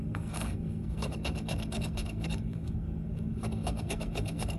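A scratcher tool scraping the coating off a scratch-off lottery ticket in quick, faint, repeated strokes with short pauses, uncovering the ticket's bonus spots.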